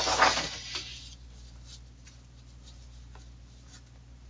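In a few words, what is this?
room tone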